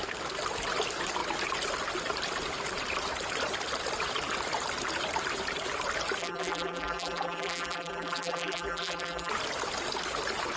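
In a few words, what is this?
stream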